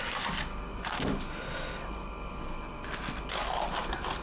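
Hands shifting a parchment-lined metal baking tray on a wooden worktop: short knocks and paper rustles in a few clusters, near the start, about a second in, and again around three and a half seconds in.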